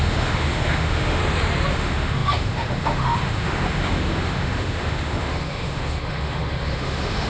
Qingshui St., Tamsui Dist., New Taipei City - Walking through the traditional market
Walking through the traditional market, Very narrow alley, traffic sound